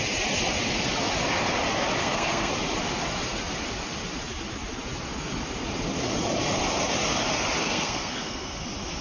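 Sea surf breaking and washing up the shore in a steady rush, swelling louder twice, about two seconds in and again about seven seconds in.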